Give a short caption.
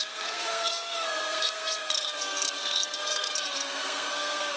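Log truck heard from inside its cab on the road: a steady mechanical whine that drifts slowly up and down in pitch, with light rattling from the cab.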